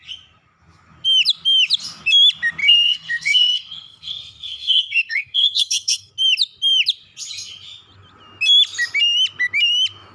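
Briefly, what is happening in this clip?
Oriental magpie-robin singing.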